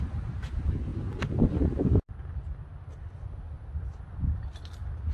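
Wind buffeting the microphone as a steady low rumble, with a few faint clicks. The sound cuts out completely for a moment about two seconds in, then the rumble resumes.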